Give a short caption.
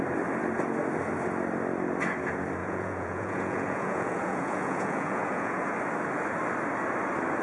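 Airbus A300-600R twin-turbofan airliner on final approach with gear down: a steady jet noise that grows slightly louder as it comes nearer.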